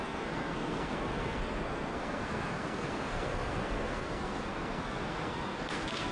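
Steady rushing wind noise on the microphone, with a few faint clicks near the end.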